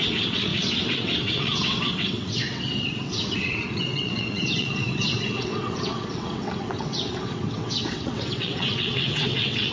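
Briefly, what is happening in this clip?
Birds calling in the trees.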